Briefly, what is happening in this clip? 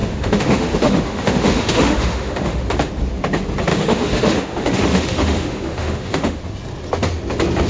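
Train cars rolling directly over a camera lying on the track: a loud, steady rumble of wheels on rail with constant clickety-clack.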